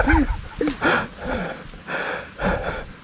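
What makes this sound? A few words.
breathing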